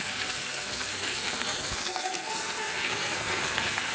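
Chopped onions, green chillies and freshly added ginger-garlic paste sizzling steadily in hot oil in a frying pan.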